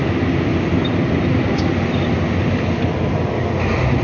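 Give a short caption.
Heavy diesel engines of a Caterpillar hydraulic excavator and a dump truck running steadily while the excavator loads soil into the truck, with a few knocks along the way.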